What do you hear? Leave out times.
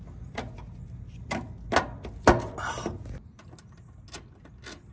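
Screws being backed out of an air-conditioner condenser's sheet-metal access panel with a screwdriver: a run of clicks and light metallic knocks.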